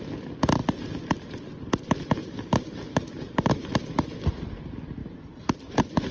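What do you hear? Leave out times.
Aerial fireworks shells bursting and crackling.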